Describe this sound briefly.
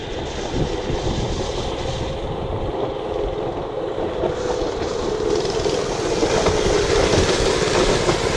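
A small petrol engine runs steadily, driving a rubber-tracked tow unit that pulls a sled.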